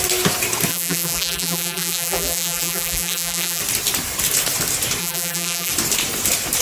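Light rain with irregular drips and patters ticking on hard surfaces over a steady soft hiss.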